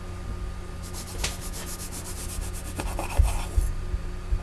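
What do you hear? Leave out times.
Soft rubbing and handling sounds with occasional light knocks and thumps over a steady hum.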